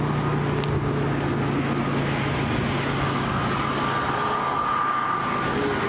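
Jet engines of an Airbus A320neo-family airliner running at taxi power as it rolls along the taxiway: a steady rumble with a constant low hum, and a high whine that comes up about halfway through.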